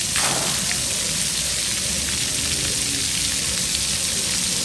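Water spraying from splash-pad fountain jets and falling onto the wet play surface, a steady hiss of spray.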